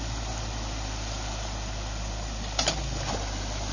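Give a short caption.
Water rushing steadily through a breach in a beaver dam, with an excavator's engine running at a steady low hum underneath.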